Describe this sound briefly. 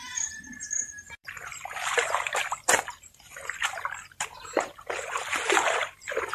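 A hoe chopping and scraping wet mud off the edge of a paddy-field bund.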